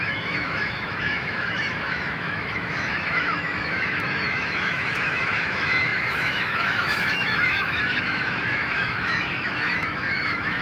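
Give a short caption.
A large flock of waterbirds calling together.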